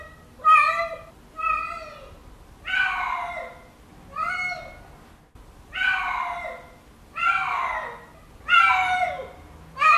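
Male cat giving repeated mating calls: about ten meows in a row, one every second or so, each rising and then falling in pitch, the later ones drawn out longer.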